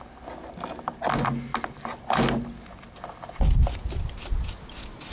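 Steel gears and shafts of a riding mower's opened 5-speed transaxle clinking and knocking as a gear shaft is worked out of the case. About three and a half seconds in, a loud low rumble is followed by quick scraping as a gear is scrubbed with a brush in a pan of oil.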